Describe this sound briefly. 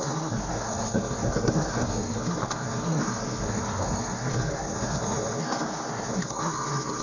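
Miniature railway train running along the track: a steady rumble and rattle of the carriage wheels on the rails, with occasional sharp clicks.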